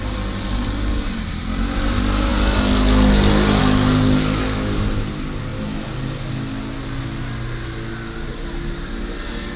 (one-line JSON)
{"title": "隘門村, Huxi Township - Ring road", "date": "2014-10-23 17:59:00", "description": "Ring road, Traffic Sound", "latitude": "23.56", "longitude": "119.64", "altitude": "26", "timezone": "Asia/Taipei"}